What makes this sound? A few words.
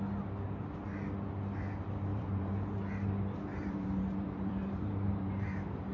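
crow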